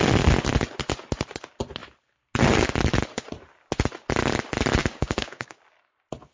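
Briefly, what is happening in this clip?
A small seven-shot crackling mine firework cake firing.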